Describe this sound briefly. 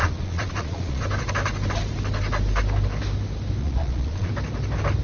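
Pen writing Chinese characters on a sheet of paper, close up: short scratchy strokes and small taps in quick irregular runs, with brief pauses between them. A faint steady low hum lies underneath.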